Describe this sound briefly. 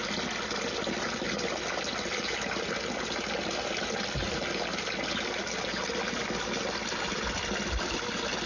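Small garden pond fountain jet and inflow cascade splashing and trickling steadily into the pond. A few brief low thumps.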